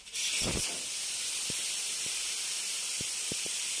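Air hissing steadily out of a car tyre through its open valve as the tyre is deflated. The hiss starts suddenly about a third of a second in, with a short low thump just after it and a few faint clicks.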